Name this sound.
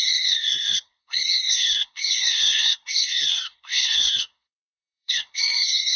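animal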